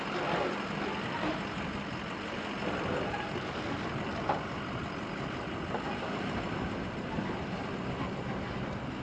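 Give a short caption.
Pickup truck towing a loaded tractor trailer along a dirt road: a steady hum from the truck's engine under tyre rumble and wind noise, heard through a camera mounted on the outside of the cab.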